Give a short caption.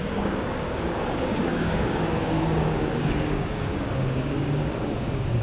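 Street traffic: a motor vehicle's engine running, its low note stepping in pitch several times, over a steady hiss.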